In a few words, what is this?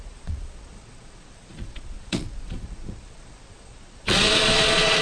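electric screwdriver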